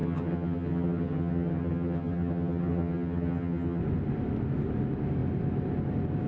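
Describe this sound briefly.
Cabin noise of a Boeing 787-8 climbing after takeoff: the steady, loud drone of its Rolls-Royce Trent 1000 engines and the airflow, deep and even, with a faint steady hum on top.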